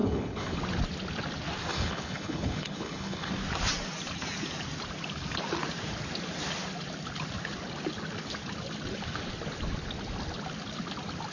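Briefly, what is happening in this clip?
Small waves lapping against the boat, with light wind.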